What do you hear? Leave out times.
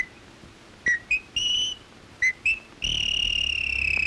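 A young girl whistling an imitation of birdsong: six short whistled notes, some rising.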